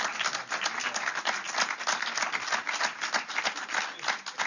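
Live audience applauding, a dense patter of many hands clapping.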